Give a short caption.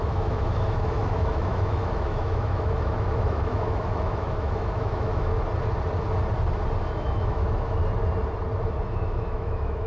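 Tesla Model 3 Performance on the move: steady tyre and road noise with a low rumble and a constant hum, and no engine sound.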